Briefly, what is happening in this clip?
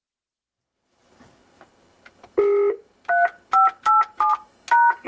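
Telephone keypad tones.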